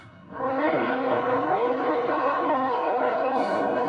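A long, loud horn blast of several steady tones sounding together. It starts about half a second in and holds at one pitch for about three and a half seconds before stopping just before the end.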